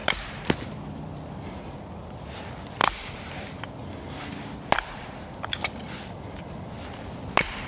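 An axe splitting small blocks of birch on a tree stump: four sharp chops about two to three seconds apart, with a couple of lighter knocks between.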